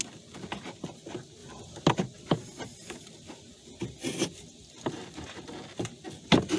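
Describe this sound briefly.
Plastic cabin air filter housing and cowl panel of a BMW X5 E53 being handled: irregular plastic knocks, clicks and rattles.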